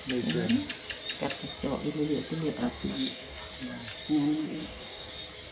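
Crickets chirring at night: a continuous, finely pulsing high trill that never lets up.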